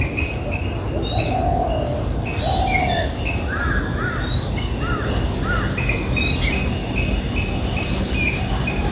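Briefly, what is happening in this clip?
Garden ambience.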